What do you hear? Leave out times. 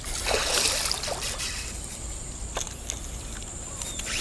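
Water sloshing and splashing at the surface by a small fishing boat.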